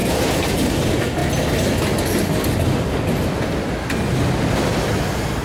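Freight train of multilevel autorack cars rolling past close by: a steady rumble of steel wheels on rail, with quick clicks as the wheels cross rail joints.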